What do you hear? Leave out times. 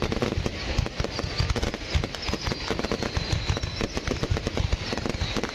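Aerial fireworks display: a rapid, unbroken barrage of bangs and crackling from shells and comets bursting overhead.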